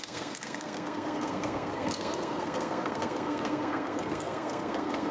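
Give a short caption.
Twin-shaft shredder running with a steady hum as its steel cutter discs crunch through plastic and stuffed toys, with occasional sharp cracks.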